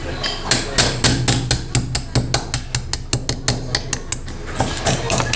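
Small steel hammer tapping a pin punch to drive a pin out of a Grand Power X-Calibur pistol's polymer frame: a quick run of about seventeen sharp metal-on-metal taps, roughly four to five a second, followed by a few fainter knocks near the end.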